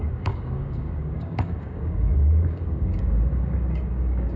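A basketball bouncing on the court twice, two sharp knocks about a second apart, over a steady low rumble that swells a little in the middle.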